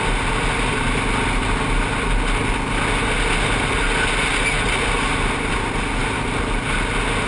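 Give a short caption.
ATV engine running steadily while riding, with wind and tyre noise over a gravel road.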